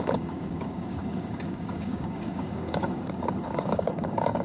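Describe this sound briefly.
Steady low road rumble from inside a moving car.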